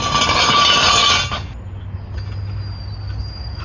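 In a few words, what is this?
floor jack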